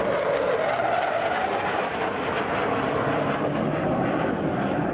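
Military jet flying past, its engine noise loud and steady. The pitch rises slightly in the first second and then slowly falls as the jet moves away.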